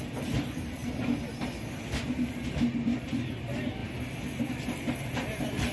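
Indian Railways passenger sleeper coaches of an arriving express rolling past. The wheels give a steady rumble, with irregular clicks over the rail joints.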